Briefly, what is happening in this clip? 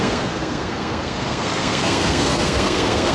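Adriatic sea waves washing onto the shore.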